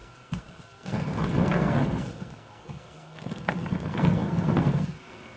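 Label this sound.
office chair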